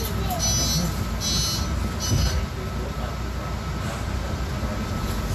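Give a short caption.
City bus heard from inside the passenger cabin: a steady low engine rumble.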